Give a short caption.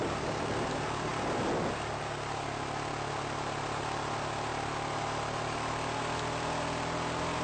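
ATV (four-wheeler) engine running steadily while the quad is ridden, with wind rushing over the microphone.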